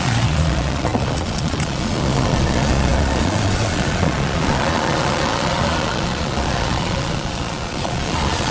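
A lorry's diesel engine running, heard from inside the cab, with a steady hiss of tyres on a wet road.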